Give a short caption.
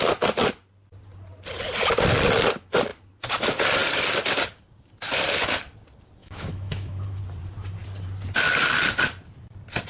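Power drill driving long wood screws into pine blocks in about six short bursts, some with a steady motor whine.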